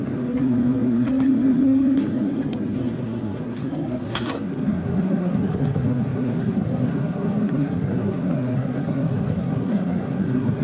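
Airbus A350-900 Rolls-Royce Trent XWB jet engines heard inside the cabin: a steady engine-start whine rising slightly in pitch, then, after a brief click about four and a half seconds in, a lower, rougher steady drone.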